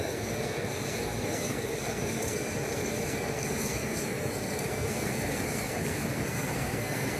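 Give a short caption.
Claas Lexion combine harvester cutting and threshing wheat: a steady mechanical din of engine and threshing machinery that grows slowly louder as it comes closer.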